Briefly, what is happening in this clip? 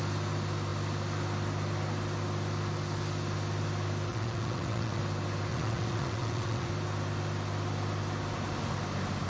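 Single-engine propeller aircraft's engine and propeller droning steadily, heard from inside the cabin.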